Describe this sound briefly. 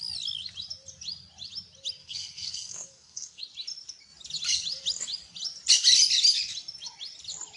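Many small birds chirping and singing together in a dense, continuous chorus of short high calls.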